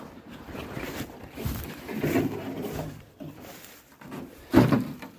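Footsteps and handling noise rustling and crunching through dry grass and leaf litter, with a short loud noise about four and a half seconds in.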